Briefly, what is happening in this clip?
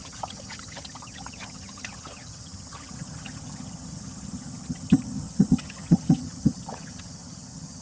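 Hands splashing and groping in shallow muddy water while fishing by hand.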